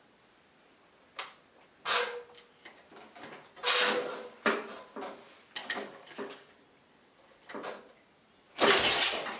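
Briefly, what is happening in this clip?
Freshly rebuilt 1954 Triumph Tiger Cub 200 cc single-cylinder four-stroke engine being kickstarted: several strokes of the kickstart that don't catch.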